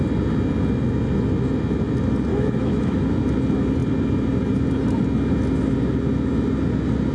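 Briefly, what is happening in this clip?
Steady low rumble of an Airbus A320's engines and rushing air, heard from inside the cabin as the airliner climbs after take-off.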